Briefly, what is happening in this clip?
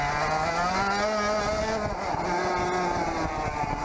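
100cc Parilla reed-valve two-stroke kart engine at racing speed, heard close up from the kart.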